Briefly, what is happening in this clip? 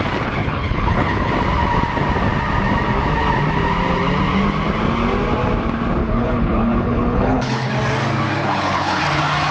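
Drift cars sliding through corners.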